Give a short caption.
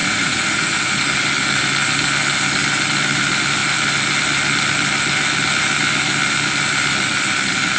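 Motor and gears of a DCC-fitted Hornby 0-4-0 diesel shunter model running steadily with a noisy rattle, typical of its older-type motor.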